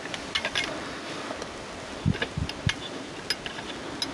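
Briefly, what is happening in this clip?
Irregular metallic clicks and clinks from a C-frame valve spring compressor being handled and repositioned against a cylinder head.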